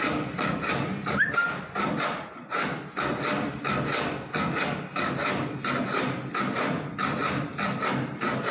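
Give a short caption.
Rapid back-and-forth scraping strokes of a hand tool cutting hardened wood filler of adhesive and sawdust flush with a wooden door frame.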